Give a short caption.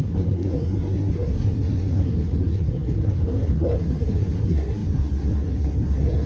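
Running noise inside an ES2G Lastochka electric train in motion: a steady low rumble of wheels on rails.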